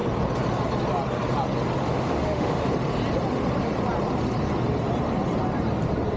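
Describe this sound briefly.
Busy city intersection traffic: a steady engine rumble from idling and passing vehicles, including large trucks, with people talking nearby.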